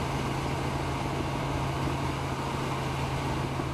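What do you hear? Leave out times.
Helicopter in flight heard from inside the cabin: steady engine and rotor noise.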